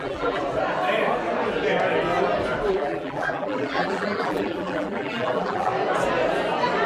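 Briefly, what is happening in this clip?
Many people chatting at once in a large room: overlapping conversations and greetings with no single voice standing out.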